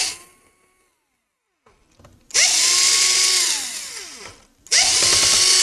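Cordless drill-driver spinning to back out the screws holding a laptop battery. A brief blip at the start, then two runs of about two seconds each. In each run the motor whine climbs quickly, holds steady, then sinks as the motor winds down.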